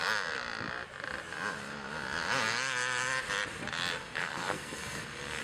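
Small ATV (quad bike) engine revving up and easing off over and over, its pitch rising and falling.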